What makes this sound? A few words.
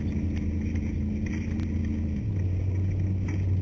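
race car engine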